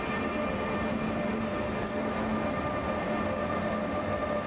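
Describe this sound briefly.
DB class 182 Siemens Taurus electric locomotive running, its traction equipment giving a steady whine of several pitches over a rumbling drone.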